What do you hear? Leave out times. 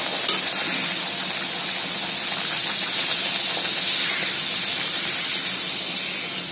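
Poori deep-frying in hot oil in a kadai: a steady sizzle that starts as the rolled dough goes into the oil.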